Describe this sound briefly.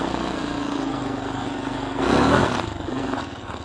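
Single-cylinder four-stroke ATV engine running under the rider as it crosses a sandy trail, its note rising and falling with the throttle.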